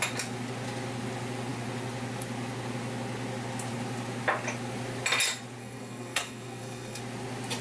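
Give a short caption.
Small dishes and a spoon clinking against a metal skillet now and then as spices and raisins are tipped into a pan of browned ground beef, over a steady fan hum.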